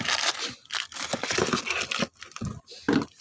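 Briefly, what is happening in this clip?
Rustling and crinkling of a cardboard box and plastic packaging as parts are handled and a gasket set in its plastic bag is pulled out, in irregular scrapes and crackles.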